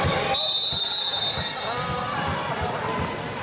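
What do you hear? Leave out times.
A basketball being dribbled and bouncing on a hardwood gym floor, with players' and spectators' shouting voices echoing around a large gym.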